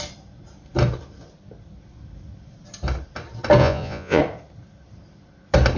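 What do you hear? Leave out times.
Whole raw potatoes set down one by one in a Tefal Easy Fry & Grill air fryer basket, knocking on its grill plate and against each other.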